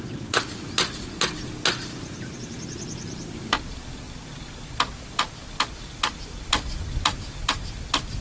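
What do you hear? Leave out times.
Hammer blows on the wooden poles of a stilt platform frame.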